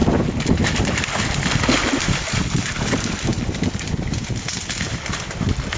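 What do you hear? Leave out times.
Wind buffeting the microphone, with rustling of grass and brush underfoot as the hunter walks through field cover.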